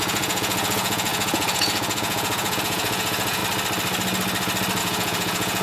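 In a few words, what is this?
sawmill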